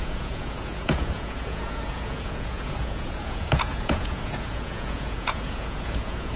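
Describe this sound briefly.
Computer mouse clicking: about nine sharp single clicks at irregular intervals, over faint background hiss.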